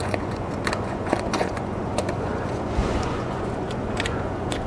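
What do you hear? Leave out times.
Small clear plastic bag crinkling in the hands while scissors snip it open, a scatter of short crackles and clicks.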